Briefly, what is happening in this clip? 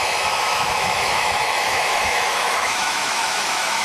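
Hair dryer blowing steadily, a continuous airy rush with a whine.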